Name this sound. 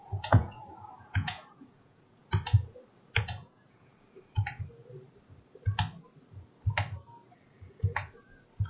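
computer mouse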